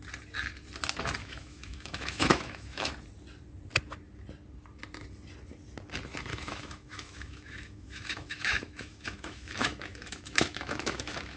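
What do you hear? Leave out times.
Thin plastic zip-lock bag crinkling and rustling as a folded paper towel is slid inside.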